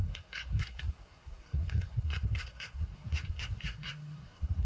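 Computer mouse clicking: three quick runs of about three light clicks each, over a low background rumble.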